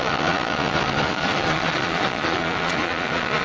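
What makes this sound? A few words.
machinery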